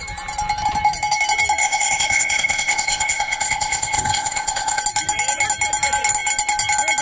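A cowbell shaken rapidly and without a break, a fast run of metallic rings that grows louder about a second in.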